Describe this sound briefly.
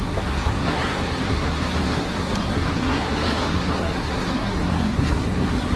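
Ocean waves breaking and washing through the inlet, with wind buffeting the microphone.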